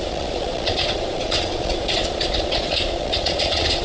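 Computer keyboard being typed in short irregular runs of keystrokes, busier in the second half, over a steady low room hum.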